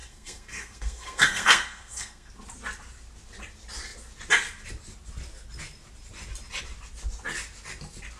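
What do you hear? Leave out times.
Dogs panting hard and scuffling while they play-fight, with a few louder sudden sounds.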